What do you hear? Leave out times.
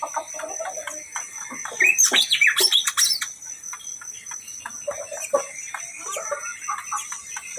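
Cucak mini, a small caged Bornean songbird, singing in three bursts of quick, high chirping notes.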